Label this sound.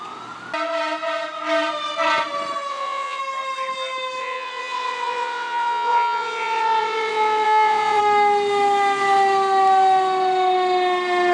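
siren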